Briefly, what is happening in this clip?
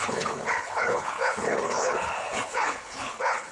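Dogs in a group.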